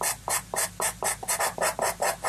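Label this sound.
pastel pencil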